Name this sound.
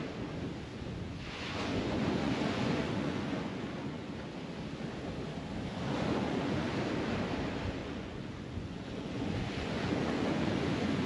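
ocean waves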